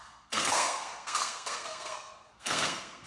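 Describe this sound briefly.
Toy gel blaster firing.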